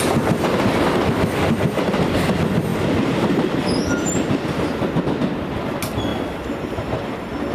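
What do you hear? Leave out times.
An electric commuter train running past on the line, its wheels clattering over rail joints.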